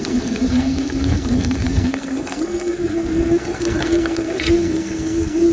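Electric bike motor whining at a steady pitch that steps up about two and a half seconds in as the bike picks up speed, over an uneven low rumble of the bike riding over the rough dirt path.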